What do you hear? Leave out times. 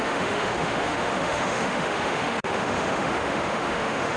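Steady rushing outdoor background noise whose level shifts several times.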